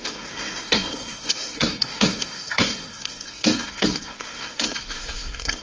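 A stylus tip tapping and clicking against a writing surface as handwritten strokes are made, about ten sharp, irregular clicks.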